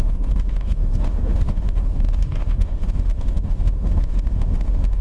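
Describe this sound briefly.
Road noise inside a car's cabin while driving on a dirt road: a steady low rumble of tyres and engine.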